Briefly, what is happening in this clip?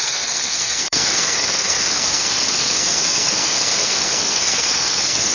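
High-pressure water jet from a hydro-blasting lance, hissing steadily as it strips rust and coating off a steel tank's exterior.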